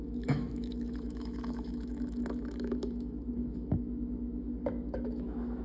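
Spoon stirring thick blended tomato-and-chile salsa in a bowl: scattered wet drips and light clicks, over a steady low hum.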